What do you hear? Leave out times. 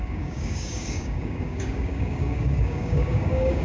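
Tobu 8000-series electric train 8111F pulling out of the station and accelerating past.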